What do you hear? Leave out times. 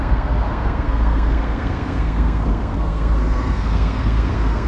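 Steady outdoor background noise: a deep, fluctuating rumble under an even hiss.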